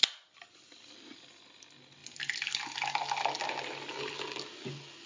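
Carbonated soda poured from a can into a glass: a fizzing splash that starts about two seconds in and runs for roughly two seconds. A short sharp click comes just after the start.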